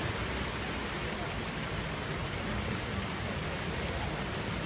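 Ground-level fountain jets spraying and splashing onto wet paving, a steady hiss of falling water.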